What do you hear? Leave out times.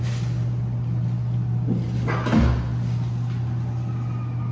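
A brown paper towel being crumpled by hand.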